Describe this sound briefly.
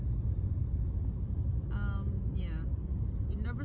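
Steady low rumble of road and engine noise heard from inside the cabin of a moving car.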